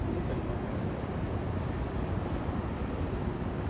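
Steady city street ambience: an even, low rumble of traffic.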